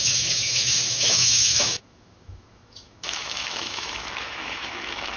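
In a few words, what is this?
running water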